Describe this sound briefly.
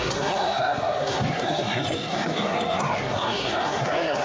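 Basketball game ambience in a large gym: a ball bouncing on the hardwood court among the chatter and calls of players and spectators, all echoing in the hall.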